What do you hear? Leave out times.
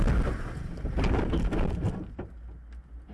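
A vehicle crash a short way ahead on the highway.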